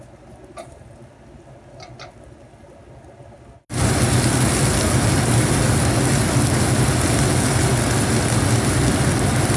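A few faint clicks of a spatula in a wok. Then, about three and a half seconds in, a loud steady sizzling and bubbling of golden chanterelle mushrooms frying in oil and a little water in the wok, which cuts off abruptly about a second before the end.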